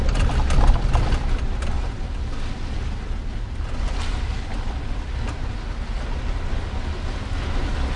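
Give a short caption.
Inside a moving truck's cab: a steady low rumble of engine and road noise.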